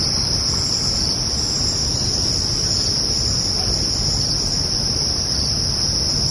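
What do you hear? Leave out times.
A dense chorus of crickets trilling without a break, high-pitched and steady, over a low rumble.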